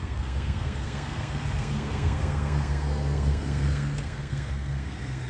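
A motor vehicle passing close by on the street: engine hum and tyre noise swell, are loudest around the middle, then fade.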